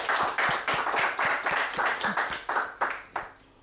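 Audience applauding at the end of a talk, the clapping thinning out and dying away about three and a half seconds in.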